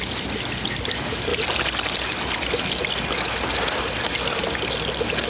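Steady rushing hiss of water, even in level throughout.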